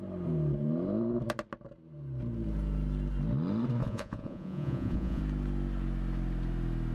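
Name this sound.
car engine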